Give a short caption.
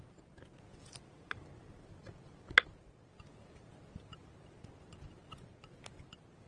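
Clear slime being poured from glass bowls and worked with a plastic spoon in a glass dish, giving soft scattered clicks and small sticky pops.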